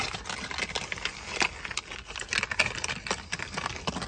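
Irregular small clicks, taps and rustling of a bolt and washer being handled and threaded in by hand into the floor of a center console safe.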